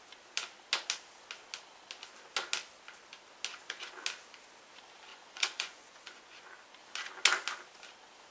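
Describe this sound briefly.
Scattered light clicks and taps from a metal circular knitting needle as stitches are cast onto it by hand, coming irregularly, sometimes in close pairs.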